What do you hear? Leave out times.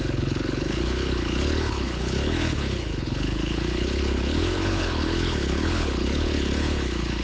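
2009 KTM 530 EXC single-cylinder four-stroke dirt bike engine, revving up and down again and again as it is ridden along a trail.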